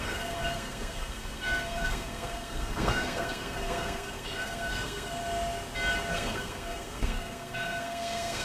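Cab sound of the Virginia & Truckee #29 steam locomotive on the move: a steady low rumble, with faint high steady tones that come and go every second or two.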